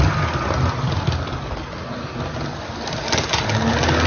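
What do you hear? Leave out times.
Model HST trains running on the layout's track: a small motor's hum with wheels clicking over the rail joints.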